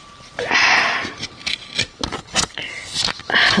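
Plastic CD jewel case being handled and opened: a brief rustle, then several sharp plastic clicks.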